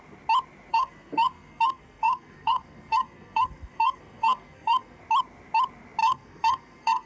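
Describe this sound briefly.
White-breasted waterhen calling.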